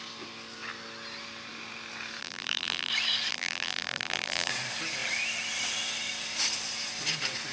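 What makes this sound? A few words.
RC car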